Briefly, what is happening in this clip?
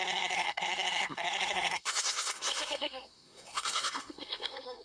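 Goats bleating over and over.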